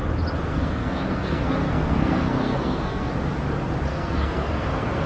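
Steady low outdoor rumble, like distant traffic or engine noise, with a few faint high chirps over it.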